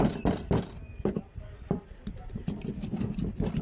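Screwdriver scraping and clicking against the rusted, dirt-packed frame and cylinder of a revolver, clearing out the dirt: a handful of sharp metal clicks in the first two seconds, then lighter scratching.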